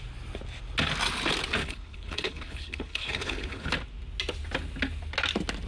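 Irregular knocks and clatters of hard plastic parts from a canister vacuum cleaner being handled and moved about, the loudest cluster near the end, over a steady low hum.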